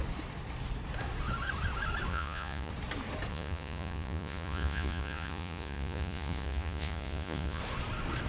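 Steady wind noise on the microphone with water splashing against the hull of a small boat.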